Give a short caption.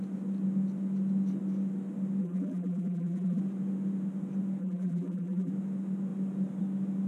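A steady low hum.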